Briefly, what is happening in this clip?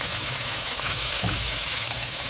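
Fried rice with mixed vegetables sizzling in a nonstick frying pan as a spatula stirs and tosses it, with a few sharp knocks of the spatula against the pan.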